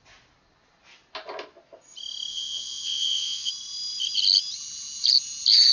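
Small metal lathe turning a steel wrench nut with a carbide insert tool. A high-pitched cutting whine starts about one and a half seconds in, sharpens into louder squeals several times near the end as the tool bites, and cuts off suddenly. A couple of short knocks come just before the whine.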